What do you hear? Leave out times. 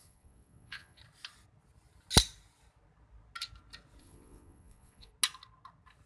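Sharp metallic clinks and clicks of a steel tubular socket wrench being fitted onto and turned on the clutch pressure-plate bolts of a tractor engine's flywheel.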